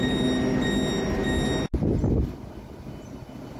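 Southeastern Highspeed Class 395 Javelin electric train running along the platform with a steady low rumble and hum, while a high-pitched beeping sounds in short pulses from about half a second in. Past halfway the sound cuts abruptly, followed by a brief loud thump and then a quieter, steady train rumble.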